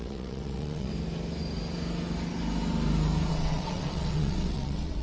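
Low hum and rumble, growing louder to a peak about three seconds in and then easing off.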